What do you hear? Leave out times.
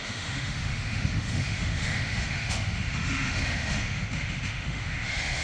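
Container flat wagons of a long freight train rolling past, their wheels clicking and clattering over the rail joints over a steady low rumble.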